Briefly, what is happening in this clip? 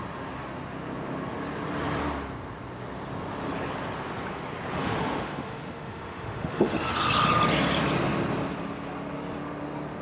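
A motorbike's engine running steadily while riding along a street, heard with wind and road noise.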